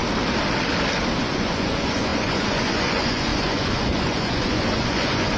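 Cyclone storm: strong wind buffeting the microphone over heavy rain and rough sea, a steady rushing noise.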